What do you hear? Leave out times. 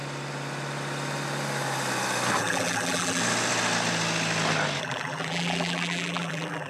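Mercedes-Benz GLC SUV engine running at low revs while it crawls over steep dirt and gravel slopes.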